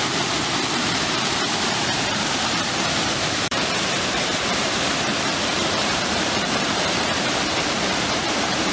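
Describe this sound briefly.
Waterfall rushing steadily: white water pouring down a rocky chute into a pool, a constant even roar.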